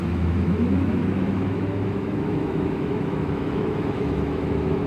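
Cabin sound of a MAN Lion's Classic CNG city bus: its MAN E2876 gas engine and ZF Ecomat 6HP504C automatic gearbox running with a steady hum as the bus moves slowly in traffic. The low drone is strongest for about the first two seconds and then eases a little.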